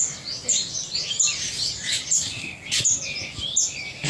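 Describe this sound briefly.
Several small birds chirping and singing in a dense, overlapping chorus of short high notes.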